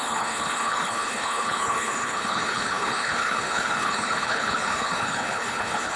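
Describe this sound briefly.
Handheld heat gun from National Shrink Wrap running on low, a steady airy hiss with a faint motor whine as it blows hot air over soy wax candle tops to smooth them.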